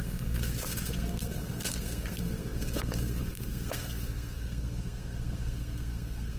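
Chestnuts clicking against each other in the hand and dropping into a tub of nuts and husks: a handful of scattered light clicks, the loudest about three seconds in. A steady low hum runs underneath.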